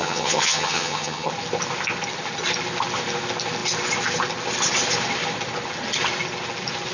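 Water at a full boil in a glass beaker on a hot plate, heard as faint, irregular bubbling and popping, a few pops a second. The water is at its boiling point, turning to steam.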